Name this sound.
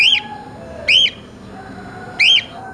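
cockatiel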